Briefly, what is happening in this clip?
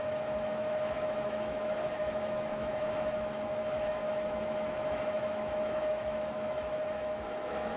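Grain conveyor belts running while wheat pours off a tipping trailer onto them: a steady mechanical hum with a constant tone, unchanging throughout.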